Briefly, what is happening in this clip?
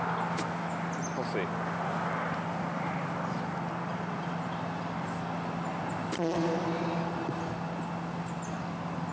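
A golf club striking the ball on a chip shot.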